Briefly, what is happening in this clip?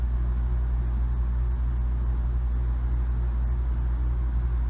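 Steady low hum and rumble with a lighter hiss above it and no other events: the recording's constant background noise while no one speaks.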